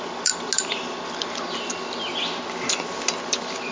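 A few sharp, light clicks from handling a small glass sauce bottle and spoon: three close together in the first second, then a few fainter ticks near the end. Faint bird chirps sound in the background.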